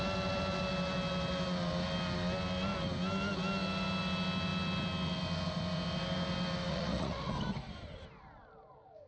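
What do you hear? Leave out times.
DJI Phantom 1 quadcopter's electric motors and propellers running, heard from a camera mounted on the drone.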